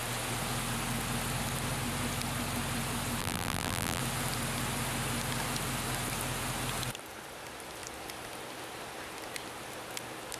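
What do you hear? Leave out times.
Rain and running floodwater make a steady hiss, with a low steady hum underneath.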